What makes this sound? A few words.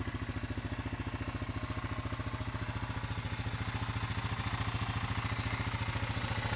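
ATV engine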